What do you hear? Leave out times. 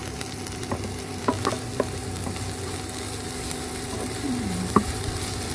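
Crushed garlic and chili sizzling in hot oil in a nonstick frying pan, the garlic being fried until it turns slightly golden. A plastic slotted spatula stirs them, clicking and scraping against the pan now and then.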